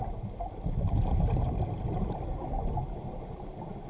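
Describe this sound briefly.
Muffled underwater water noise, a dull low rushing and gurgling.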